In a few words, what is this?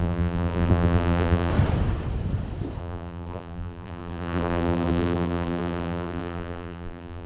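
waves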